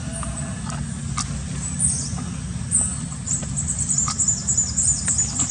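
Small birds chirping high-pitched in quick runs, thickest in the second half, over a steady low rumble, with a few faint clicks.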